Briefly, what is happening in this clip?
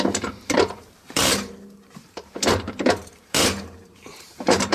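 Bosch KDAL diesel injector with a 7-hole .011 nozzle firing on a hand-lever nozzle pop tester.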